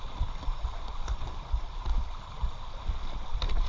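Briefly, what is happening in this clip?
Shallow brook water rushing and gurgling around an inflatable kayak as it drifts downstream, with a low rumble throughout.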